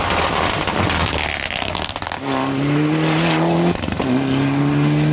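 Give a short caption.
Mitsubishi Lancer Evolution rally car's turbocharged four-cylinder engine at full throttle, growing louder as it approaches.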